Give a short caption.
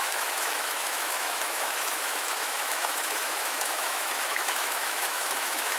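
Steady rain falling, an even hiss with scattered individual drops ticking close by, a few of them louder; no thunder.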